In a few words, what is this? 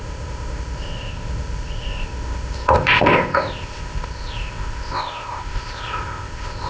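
billiard balls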